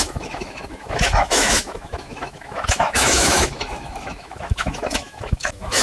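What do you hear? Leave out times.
A person slurping ramen noodles close to the microphone.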